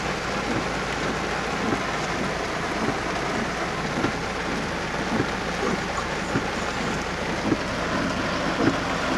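Heavy rain pelting a moving car's roof and windshield, heard from inside the cabin: a steady hiss with many irregular drop hits.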